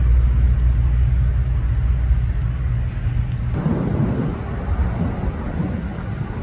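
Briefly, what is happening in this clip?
Outdoor street ambience: a low, steady engine rumble from idling vehicles and traffic.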